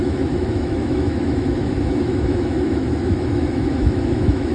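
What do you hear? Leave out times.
Steady low rumble of a parked car's idling engine and ventilation heard from inside the cabin, with a few soft knocks.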